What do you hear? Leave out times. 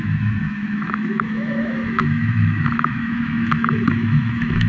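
Underwater sound picked up by a submerged camera: a steady low hum, scattered sharp clicks and ticks, and a few short low calls that rise and fall.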